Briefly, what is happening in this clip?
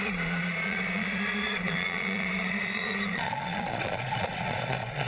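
Rallycross car's engine at full race pace, its pitch climbing and dropping again and again as it accelerates, shifts and lifts for corners, heard from inside the cabin.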